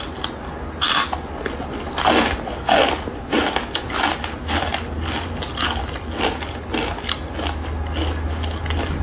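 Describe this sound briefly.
Close-miked biting and chewing of crispy fried ramen noodle rings: a run of irregular, sharp crunches.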